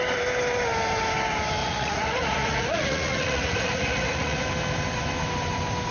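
Pro Boat UL19XR RC outrigger's brushless electric motor and drive running at full speed with a steady high whine as the boat speeds away. The pitch sags slightly at first, then jumps briefly twice, about two and a half and three seconds in.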